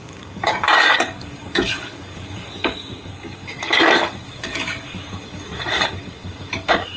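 A slotted steel ladle knocking and scraping against a metal kadhai and a steel plate as fried besan-coated peanuts are scooped out of the oil and tipped onto the plate. The loudest clatters come about a second in and about four seconds in, with a few lighter clinks between and after.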